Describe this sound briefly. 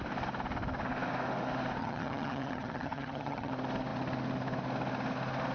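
Westland Sea King helicopter flying low and hovering: the loud, steady running of its rotors and turbine engines.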